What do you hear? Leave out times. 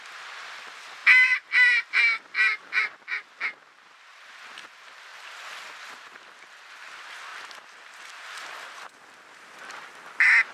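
Ducks quacking in quick runs of short calls, one run of about eight quacks fading away.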